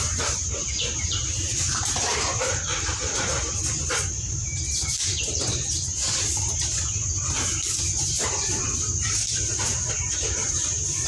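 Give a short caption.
Labrador dog moving about on a tiled floor: faint scattered clicks and taps over a steady low hiss.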